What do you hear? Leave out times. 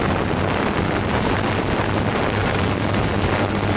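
Quadcopter drone's motors and propellers running in flight, a steady loud buzzing hum, mixed with wind rushing over the microphone on the drone.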